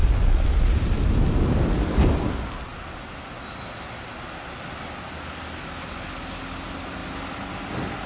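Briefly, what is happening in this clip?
Cars and a minibus driving through a flooded street, their tyres hissing and splashing through standing water over a low engine hum.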